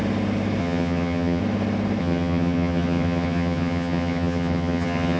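Cirrus SR22's six-cylinder piston engine and propeller running steadily in level flight, an even low drone heard inside the cabin.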